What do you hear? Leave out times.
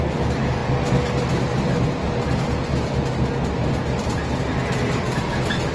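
Scania K320IA city bus on the move, heard from the front of its cabin: a steady low engine drone with road rumble and light rattles.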